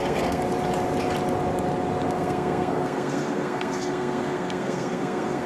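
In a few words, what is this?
train doors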